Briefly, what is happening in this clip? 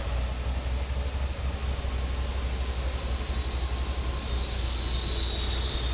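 A car's wheels and chassis dyno rollers coasting down after a full-throttle pull, with the throttle closed.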